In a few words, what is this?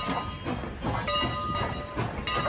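locomotive bell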